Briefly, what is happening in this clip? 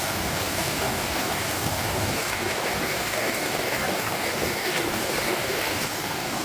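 Running water: a steady, even rushing.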